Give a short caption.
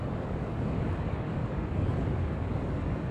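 Ocean surf breaking, with wind buffeting the microphone; a steady, unchanging wash of noise.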